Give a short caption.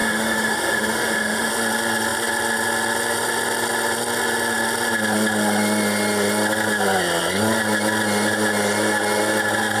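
Wood-Mizer LT10 bandsaw mill's Briggs & Stratton gas engine running steadily under load as the band blade cuts along a maple log.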